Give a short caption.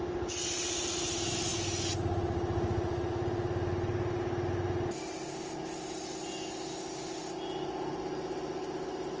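Air-fed paint spray gun hissing as it sprays enamel paint, over a steady hum. The hiss breaks off for moments several times as the spraying pauses.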